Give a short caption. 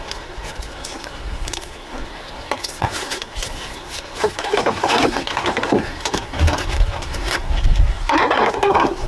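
Thin bamboo strips being woven and handled: clicking, creaking and rustling, with several louder bursts as the woven bamboo mat is worked on the bamboo-slat floor.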